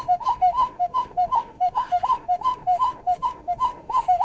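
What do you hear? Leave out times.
A mouth-blown bird call (pio) sounded by a hunter.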